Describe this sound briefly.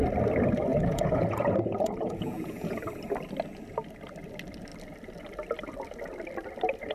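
Underwater rush and rumble of bubbles and splashing water as divers plunge in from a boat overhead, with heavy surges of churning.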